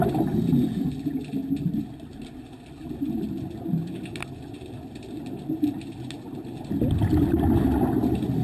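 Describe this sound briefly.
Scuba diver's regulator breathing underwater.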